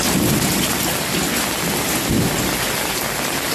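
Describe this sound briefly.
Heavy rain pouring steadily onto a flooded alley path and nearby roofs.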